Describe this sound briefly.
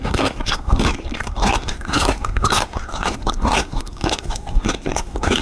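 A cat chewing on a sneaker: a quick, irregular run of crunches.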